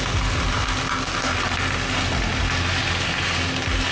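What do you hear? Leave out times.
Minced pork sizzling in a stainless steel pot while a slotted spatula stirs and breaks it up, with a few sharper scrapes and taps of the spatula against the pot.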